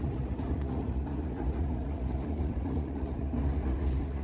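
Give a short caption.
Train passing on nearby tracks.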